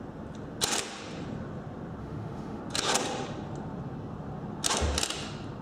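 Cordless drill driving a homemade dog-clutch starter on a Honda ATC three-wheeler's engine in short bursts, about one every two seconds. Each burst of cranking cuts off almost at once as the drill kicks out under the load of turning the engine over.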